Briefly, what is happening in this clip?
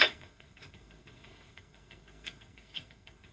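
Scattered sharp clicks and taps of a metal knife blade on the rim of a glass verrine as the cream is scraped level across its top, over a faint, even ticking.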